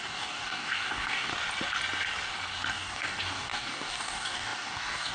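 Food being stirred in a small aluminium pot on a camping gas stove: irregular clicks and scrapes of the spoon against the pot over a steady hiss of sizzling and the burner.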